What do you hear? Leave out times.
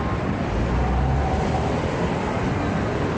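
Busy street traffic noise: a steady hum of passing cars and a bus.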